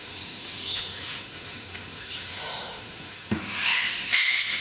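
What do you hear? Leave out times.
Eclectus parrots giving harsh, screeching squawks.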